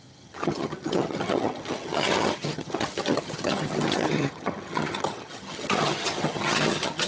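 Old car floor carpet with its fibrous padding being pulled up off the bare metal floor pan and dragged out, giving irregular rustling and scraping that starts about half a second in.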